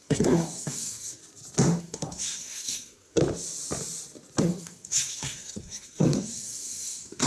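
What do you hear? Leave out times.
Large hardcover books being handled and set down one after another on a tabletop: repeated knocks, with sliding and rubbing sounds between them.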